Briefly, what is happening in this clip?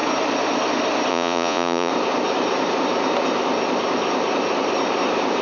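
Steady, loud machinery drone of a cargo ship's engine room, an even roar with a faint high whine laid over it.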